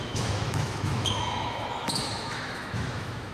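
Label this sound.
basketball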